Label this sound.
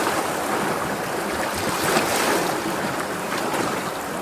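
waves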